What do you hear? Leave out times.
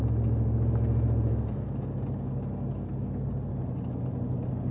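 A 2007 Chevrolet Silverado's engine pulling away and driving, heard from inside the cab. The engine note rises as it sets off.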